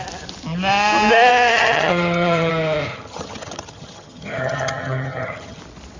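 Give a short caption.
Sheep bleating.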